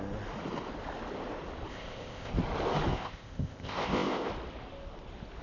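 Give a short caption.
Small waves washing up and draining back over a pebble beach.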